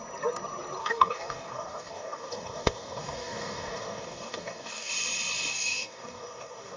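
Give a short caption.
Scuba divers breathing through regulators, heard underwater.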